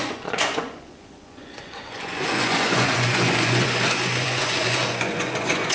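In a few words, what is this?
model train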